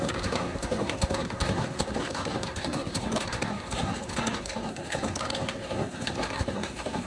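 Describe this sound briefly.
Old single-cylinder desi diesel engine running steadily, driving belts, pulleys and gears with a rapid, continuous mechanical clatter.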